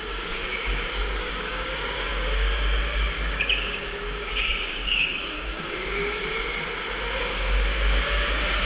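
Indoor electric go-kart running flat out round the track, its motor whine rising and falling with speed through the corners, over heavy wind rumble on the onboard camera. A few short tyre squeals come about three and a half to five and a half seconds in.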